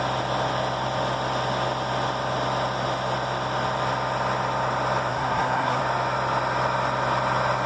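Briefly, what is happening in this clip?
Heavy engine of well-drilling site machinery running steadily.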